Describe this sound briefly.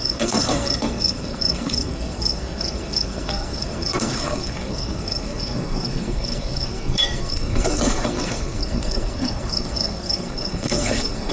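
A metal ladle knocks and clinks a dozen or so times against a stainless steel pot and a ceramic bowl as curry is scooped out and served.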